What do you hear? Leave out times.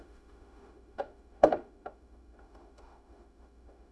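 A few scattered light clicks and taps from handling the fabric at the sewing machine, with no steady machine running.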